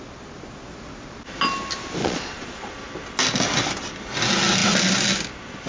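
Small glass bowls clinking and knocking against a stainless steel tray as they are set down, several separate clinks, the first with a short ring, then a scrape lasting about a second and one more knock near the end.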